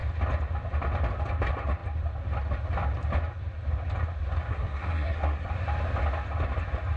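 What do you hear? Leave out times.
Subaru Outback driving fast over a rough dirt and gravel race course: a steady low rumble of engine, tyres and wind, with constant rattling and many short knocks from rocks and the suspension.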